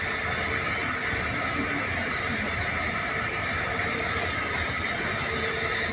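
Steady hiss of compressed air flowing through a dew point transmitter's sample line.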